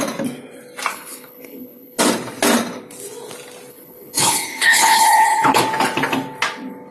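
Aluminium pressure cooker lid being twisted open and lifted off: a series of sharp metal knocks and clatter, then a loud clang about four and a half seconds in that rings on for about a second.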